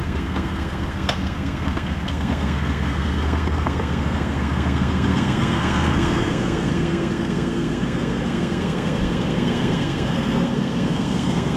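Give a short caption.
Toyota LandCruiser 76's engine running steadily at low revs as it crawls over a deeply rutted, washed-out dirt track.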